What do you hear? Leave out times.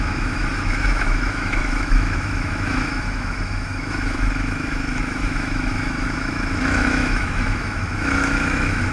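Motorcycle engine running under way on a dirt trail, its note shifting as the speed changes.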